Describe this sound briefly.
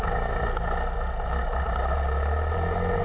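KTM 525 EXC's single-cylinder four-stroke engine running hard off-road, its revs rising and falling with the throttle several times.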